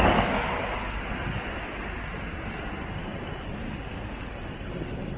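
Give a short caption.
Steady low street and road rumble.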